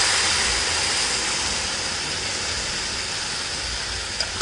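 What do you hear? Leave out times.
Jaggery water poured through a tea strainer into a hot pan of ghee-roasted makhana powder, sizzling and hissing as it hits the pan. The sizzle slowly dies down.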